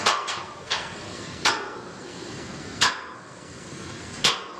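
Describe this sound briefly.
Hammer blows on steel, knocking the mast connection pins home on a tower crane's climbing frame. A quick run of strikes comes first.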